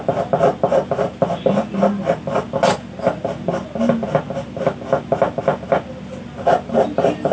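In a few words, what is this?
pencil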